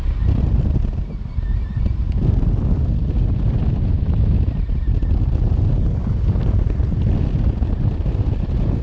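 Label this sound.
wind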